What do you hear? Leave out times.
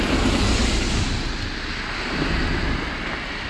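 Wind rumbling on the microphone over the hiss of a rain-wet street.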